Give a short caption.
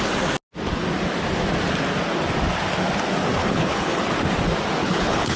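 Rushing water of a partly frozen creek running over ice and rocks, a steady loud hiss.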